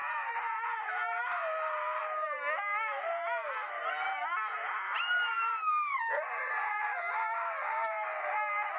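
Two huskies howling together in long, wavering, overlapping howls. Near the end the howling cuts off, and a quieter falling howl with a steady low hum follows.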